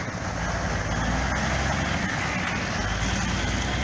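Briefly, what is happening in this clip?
Case IH 1666 combine running under load while harvesting corn: a steady engine and threshing-machinery drone.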